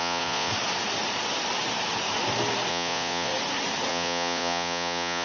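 Waterfall cascading over a smooth rock slope: a steady, even rush of water, with faint voices of people in the water behind it.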